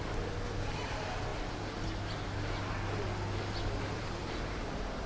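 Outdoor city ambience: a steady low engine hum with faint background voices and a few faint high chirps.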